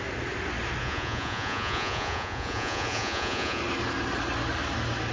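Steady low engine drone, a little louder in the second half, with a faint rising and falling whine about one and a half to two and a half seconds in.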